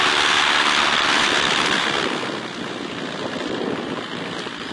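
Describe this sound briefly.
Distant Piper PA-28 Archer II's propeller and four-cylinder Lycoming engine running on approach to land, under a steady rushing noise.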